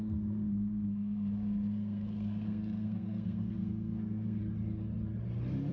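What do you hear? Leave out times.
Lamborghini Aventador LP700-4's 6.5-litre V12 running steadily at low revs as the car creeps forward.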